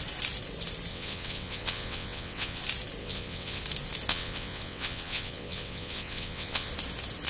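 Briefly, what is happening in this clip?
Burning rubbish fire: a steady stream of small crackles and pops over a low, rumbling hiss of flame.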